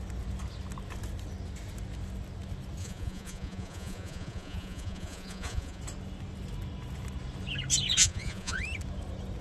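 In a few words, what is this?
budgerigar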